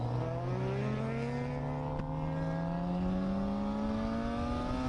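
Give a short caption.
Sport motorcycle engine heard from the rider's own bike.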